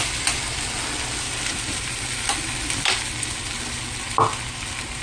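Waffle batter sizzling faintly on the hot plates of a waffle iron, with a few light clicks and one sharper knock about four and a half seconds in.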